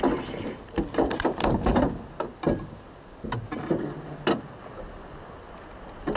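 A quick, irregular run of knocks and slaps against a small boat's hull, about a dozen between a half and four and a half seconds in, with a couple more near the end.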